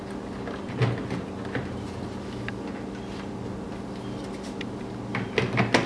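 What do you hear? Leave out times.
Scattered sharp plastic clicks and knocks from the HP Envy dv6 laptop's screen assembly being handled.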